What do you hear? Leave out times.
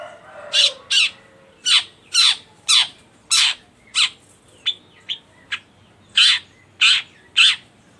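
Long-tailed shrike (cendet) calling loudly.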